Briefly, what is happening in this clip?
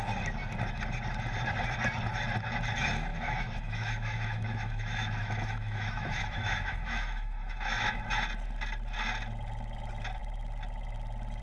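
Polaris RZR side-by-side's twin-cylinder engine running as it drives a dirt trail, heard from inside the open cab, its note stepping up and down with the throttle.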